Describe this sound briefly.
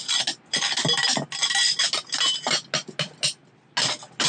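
A metal hand tool scraping and clinking against the muzzle of a shipwreck-recovered cast-iron carronade barrel, in quick clusters of short strokes with brief pauses.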